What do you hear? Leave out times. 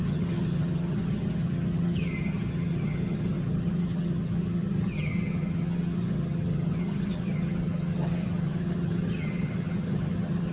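Outdoor background of a steady low hum, like distant engine traffic.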